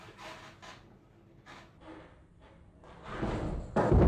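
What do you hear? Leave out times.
Skateboard kickflip on a rug laid over wooden floorboards: the wheels scuff and rub.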